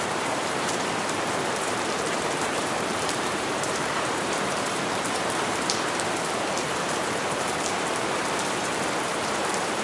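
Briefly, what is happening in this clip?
Light rain falling steadily: an even hiss of many small drops pattering, with a couple of sharper single drop hits.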